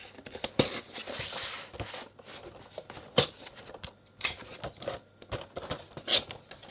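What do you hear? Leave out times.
A cardboard Funko Pop box being handled and opened.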